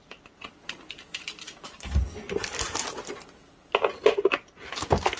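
Plastic UV/LED nail lamp being handled and shifted on a desk while its power cord is connected: a run of light clicks and knocks, with a dull thump about two seconds in.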